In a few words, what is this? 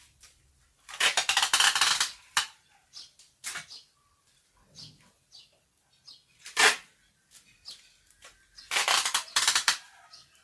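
plastic wrapping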